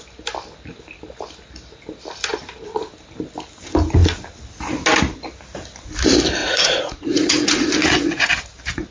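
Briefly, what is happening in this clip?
A person chewing and crunching mouthfuls of crispy fried chicken, with irregular soft mouth sounds.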